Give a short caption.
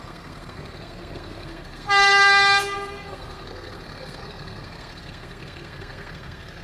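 YDM4 meter-gauge diesel locomotive running as the train pulls away.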